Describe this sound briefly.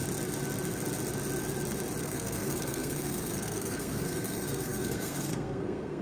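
Wire-feed (MIG) welding arc crackling and hissing steadily as a bead is run.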